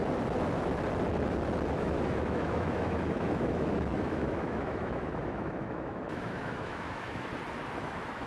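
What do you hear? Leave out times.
Wind rushing over the microphone, with road noise, as an electric kick scooter rides fast on asphalt.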